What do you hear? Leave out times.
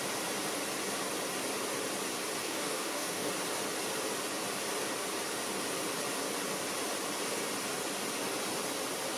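Rice mill machinery, including a rice optical sorter, running steadily: a constant hiss and rush with a faint hum underneath as milled rice streams through the chutes.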